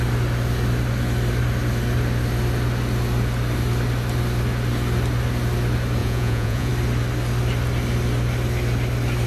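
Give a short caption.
A steady low mechanical hum from an unseen motor or appliance, unchanging throughout.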